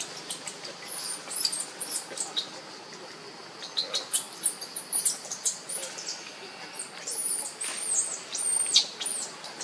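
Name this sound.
animal calls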